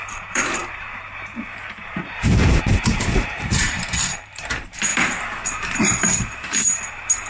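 Metal clinks, clicks and rattles of coaxial cable connectors being handled and unscrewed. Among them are a stretch of rustling handling noise and several sharp metallic ticks that ring briefly.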